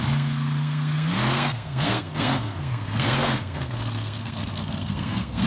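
Monster truck engine revving hard in repeated blips, its pitch swinging up and down several times with harsh surges of exhaust noise. It then settles to a steadier run and climbs again near the end.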